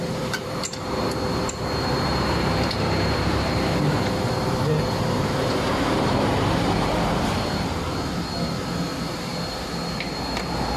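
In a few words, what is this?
hand tools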